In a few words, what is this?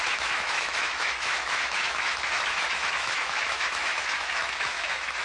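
crowd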